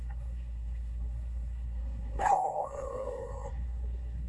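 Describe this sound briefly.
Two drawn-out animal calls over a steady low rumble.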